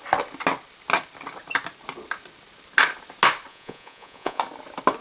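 Scattered clicks and knocks of food containers and packages being handled and moved about, with two sharper knocks about three seconds in.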